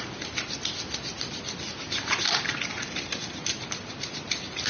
Sound effects > Human sounds and actions
Washing my hands with soap, lathering then rinsing with water
soapy, hands, wash, covid, sink, hygenic, rinse, health, hygene, water, bathroom, clean, hand, Washing, soap